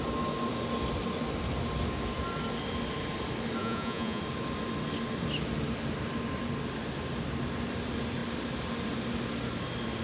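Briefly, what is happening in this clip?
N700-series Shinkansen train moving at low speed past the platform: a steady rumble of wheels on rail with a faint steady whine.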